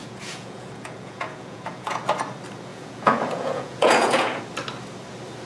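Clinks and clatter of small metal objects being handled on a workbench: a few light knocks, then two louder rattling clatters about two and a half and three and a half seconds in.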